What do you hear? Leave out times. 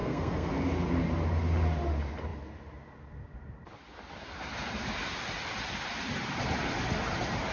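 Passenger trains passing close by on the tracks, in three short takes joined by abrupt cuts. The first is a rumble and rattle of a passing train.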